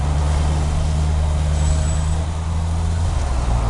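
Honda CB650R's inline-four engine running at low speed while crawling through stopped traffic. It gives a steady low note that shifts slightly about three seconds in.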